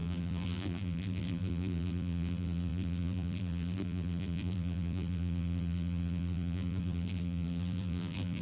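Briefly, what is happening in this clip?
A steady low idling-engine hum.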